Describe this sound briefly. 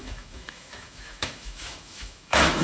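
A small rubber basketball bouncing on a hard vinyl floor as it is dribbled.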